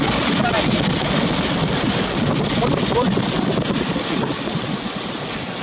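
Steady rushing noise of a vehicle driving on a wet road: tyre hiss and wind on the microphone, with faint voices in the background.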